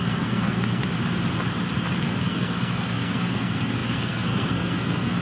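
Steady low rumble with a faint hum, like vehicle traffic or an engine running nearby, holding even throughout.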